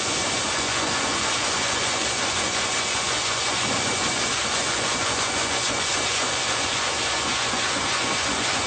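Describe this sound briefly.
High-velocity pet grooming dryer blowing a steady, loud rush of air with a high motor whine through its hose and nozzle, blowing loose undercoat out of a shedding puppy's fur.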